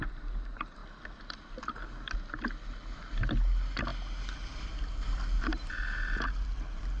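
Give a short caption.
Sea water sloshing and lapping against a GoPro in its waterproof housing held at the surface, with a steady low rumble and many small splashes and knocks.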